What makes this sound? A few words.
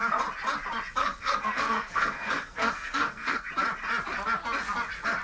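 poultry flock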